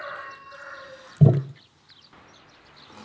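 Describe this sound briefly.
A knife cutting raw oxtail into pieces on a wooden cutting board, with a few sharp knocks as the blade strikes the board and the pieces are set down.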